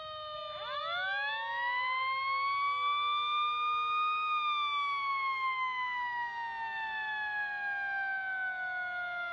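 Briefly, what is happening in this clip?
Fire engine sirens wailing as the trucks pass in procession.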